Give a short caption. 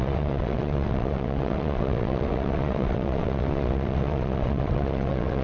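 Steady low rumble of outdoor city ambience, even in level, with no distinct events standing out.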